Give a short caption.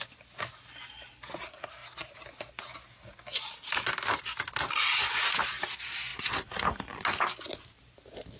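Paper pages of a coloring book being turned by hand: soft rubbing and light handling clicks.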